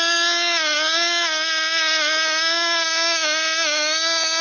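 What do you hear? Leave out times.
Backpack brush cutter's small engine running at high revs as it cuts weeds.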